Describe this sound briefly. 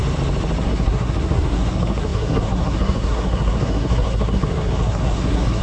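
Helicopter engine and rotor noise, loud and steady, with a strong low drone and no change in pitch or level.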